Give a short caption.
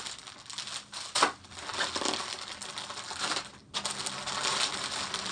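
White plastic poly mailer bag crinkling and rustling as it is torn open and unpacked by hand.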